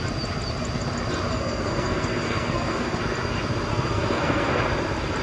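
Boeing 787 jet airliner on approach with its gear down: steady jet engine noise that grows a little louder about three and a half seconds in.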